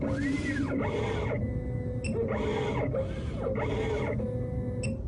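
Xhorse Condor XC-Mini Plus key cutting machine running an automatic cut: its motors whine in repeated rising-and-falling glides, about one a second, as the cutter head moves into position over the key blank, over a steady motor tone.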